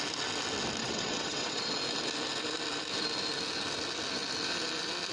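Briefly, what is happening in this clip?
Automatic pipe inner-wall cladding welder laying an overlay weld: a steady hiss from the welding arc over a machine hum.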